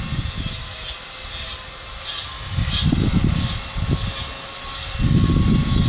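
Wind gusting against the microphone in low rumbles, strongest near the start and again near the end. Under it, faint rasping strokes repeat about every half second from midway, with a faint steady hum throughout.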